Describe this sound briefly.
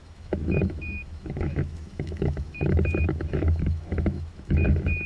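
Footsteps and legs brushing through dry heather and gorse in repeated rustling bursts.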